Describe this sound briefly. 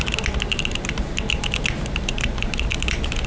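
Continuous typing on a Neo65 gasket-mount mechanical keyboard with a carbon fibre plate, stock Gateron EF Curry linear switches, clip-in stabilisers, XMI Hangul keycaps and no internal foam: a steady, unbroken stream of keystrokes.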